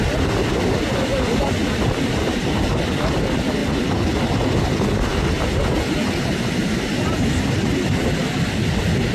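Steady low noise of wind on the microphone and breaking surf along a sandy shore, with no distinct bird calls standing out.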